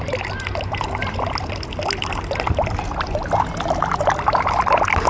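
Push-button drinking fountain running, water splashing and trickling into its stone basin. It starts just after the button is pressed and gets louder towards the end.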